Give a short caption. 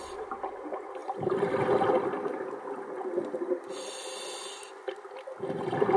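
Scuba diver breathing through a regulator underwater, with a hiss and bubbling of exhaled air that swell and fade slowly.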